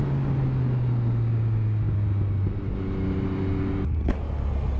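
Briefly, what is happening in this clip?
Yamaha MT-09's three-cylinder engine heard from the rider's seat.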